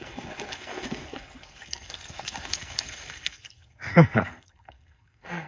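A large dog moving in a muddy puddle, water sloshing and splashing with small splats and drips. About three and a half seconds in, a short, loud voice-like sound falling in pitch.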